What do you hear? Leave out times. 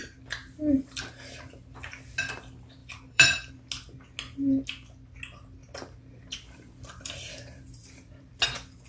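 Metal spoon scraping and clinking against a ceramic plate as food is scooped up and eaten: irregular short clicks.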